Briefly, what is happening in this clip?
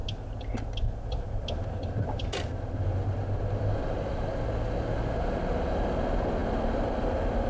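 Steady road and engine rumble inside a moving car's cabin.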